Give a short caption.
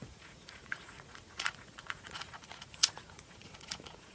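Cat eating from a plastic bowl, faint irregular crunches and clicks as it chews its food.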